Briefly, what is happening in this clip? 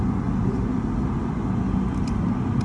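Steady low rumbling background noise.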